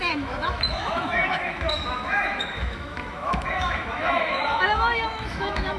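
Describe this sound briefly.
Basketball bouncing on a sports-hall floor amid players' shouts and calls, everything echoing in the large hall.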